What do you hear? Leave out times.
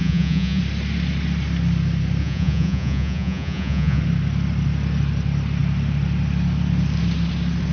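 Steady low rumble with a faint hum, unchanging throughout.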